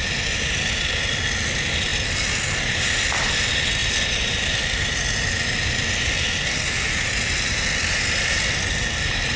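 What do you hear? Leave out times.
Small robot's motor whirring steadily at one pitch over a low rumble.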